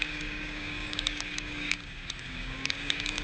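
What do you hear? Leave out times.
Arctic Cat snowmobile engine running under way on the trail, its pitch dipping and climbing again several times as the throttle is eased and opened. Many sharp ticks and crackles sound over the engine throughout.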